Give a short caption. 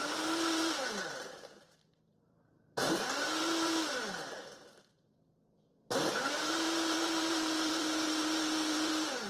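Mr. Coffee frappe maker's built-in blender (model BVMC-FCM-2T) running its automatic blend cycle, crushing ice with coffee and milk.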